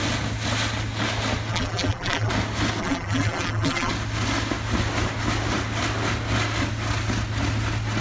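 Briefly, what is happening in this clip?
Hydraulic breaker on a demolition machine hammering concrete off the edge of a road bridge deck: a rapid, continuous pounding over a steady engine hum, a terrible racket.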